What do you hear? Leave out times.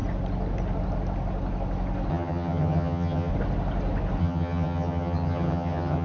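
A narrowboat's diesel engine running steadily while under way, a low hum with water noise around the hull.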